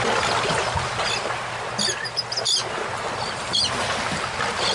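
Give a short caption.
Golden retriever chewing a guava, with scattered crunching and wet mouth noises.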